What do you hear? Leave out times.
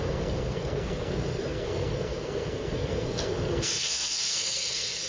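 Class 08 diesel shunter running with a steady low rumble.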